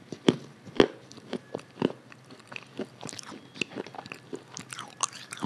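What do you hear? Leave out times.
Close-miked eating.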